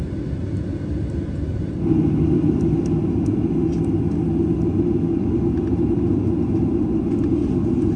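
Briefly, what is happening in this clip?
Steady low rumble of a Boeing 737-800's cabin as it taxis, with its CFM56 engines at idle.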